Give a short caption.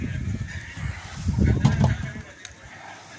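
Low, indistinct voices.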